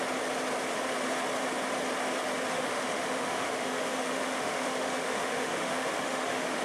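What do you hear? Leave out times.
Parked fire apparatus engines running: a steady, unchanging engine drone with a constant low hum.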